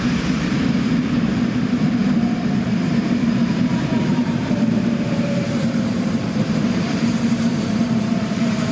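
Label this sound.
train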